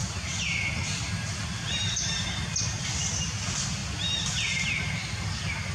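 Outdoor ambience: high chirping calls, each dropping quickly in pitch and then holding, repeat about once a second over a low steady background rumble, with two brief sharp chirps a little after two seconds in.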